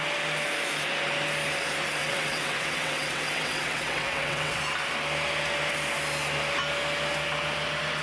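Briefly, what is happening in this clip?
Angle grinder running under load against metal bar stock: a steady motor whine over a harsh grinding hiss.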